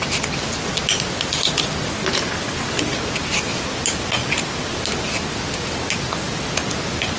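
A metal-tipped pick scraping and picking at pressed eyeshadow in its compact pan, breaking the powder up: irregular small clicks and scratches, a quick cluster about half a second in and a few sharper ticks around three and a half to four and a half seconds in.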